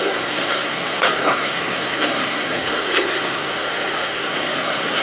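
Insects trilling steadily in rapid, even pulses, with faint voices in the background. A single sharp knock sounds a little over half a second in, followed by a softer one, and a lighter tap about two and a half seconds in.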